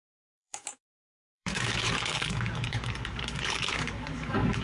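Two quick sharp clicks out of silence, then from about two seconds in, a thin plastic bag crinkling and rustling as a bagel is handled and taken out of its wrapper.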